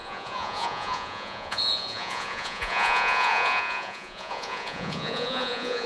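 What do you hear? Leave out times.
Basketball game sounds in a gymnasium: crowd voices and shouts from the stands over a basketball bouncing on the hardwood court.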